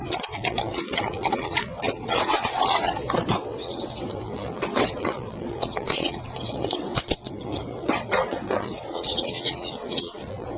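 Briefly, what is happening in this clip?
Irregular clicks and clatter of a plastic Thomas toy train and its two-battery holder being handled: hard plastic parts knocking and snapping.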